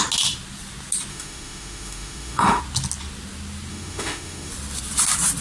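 Scissors snipping the sewing thread just at the start, a single sharp knock about two and a half seconds in, then soft rustling of the stuffed sock fabric being handled near the end.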